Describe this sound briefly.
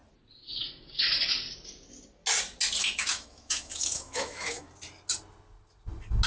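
Boiled eggs being peeled over a stainless-steel sink: shells cracking and crinkling, with water splashing into the sink in short spells.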